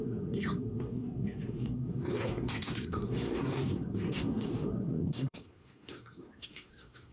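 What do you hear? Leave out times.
Close-up eating sounds of two people eating chicken curry and dhido by hand: chewing and mouth smacks in many short, irregular clicks, with fingers squishing through the wet food.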